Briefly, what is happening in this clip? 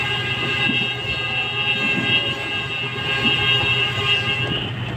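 Passenger train running, heard from inside a carriage, with a steady low rumble and the locomotive horn sounding.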